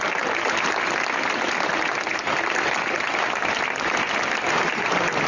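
Crowd applauding: many hands clapping in a steady, dense patter.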